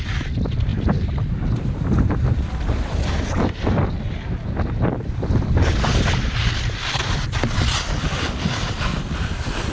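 Wind buffeting the microphone of a camera worn while skiing fast through moguls, with repeated bursts of skis scraping and skidding over the snow bumps, thickest in the second half.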